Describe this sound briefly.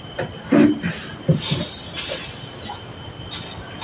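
Steady high-pitched chirring of a cricket.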